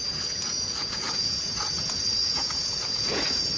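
Steady high-pitched insect drone, with faint scattered clicks and rustles and one short soft sound about three seconds in.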